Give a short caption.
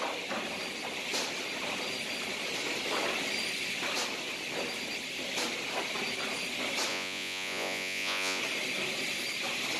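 Retro C component saw line with its auto-feeding live deck running: a steady hiss, with short clattering knocks as boards are moved along the deck and fed into the saw.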